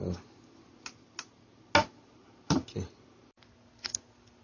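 Handling noise: about half a dozen sharp clicks and knocks of a plastic clamp meter being picked up and moved on a wooden desk, the loudest about two seconds in. A faint steady hum comes in past the middle.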